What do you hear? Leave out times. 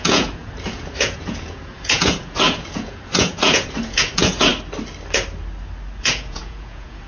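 Straight-stitch sewing machine stitching slowly in short runs along a buttonhole edge.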